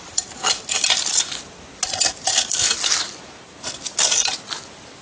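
A digging tool scraping through dump debris, with sharp clinks of glass shards knocking together, in several short bouts with brief pauses between.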